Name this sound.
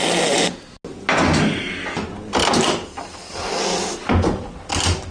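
cat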